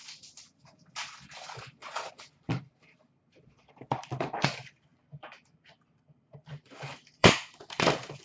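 Hockey card packaging handled and opened: bursts of crinkling foil wrappers and rustling cardboard box, with one sharp knock about seven and a half seconds in.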